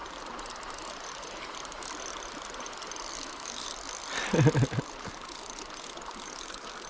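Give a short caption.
River water running steadily over rocks, a continuous rushing flow.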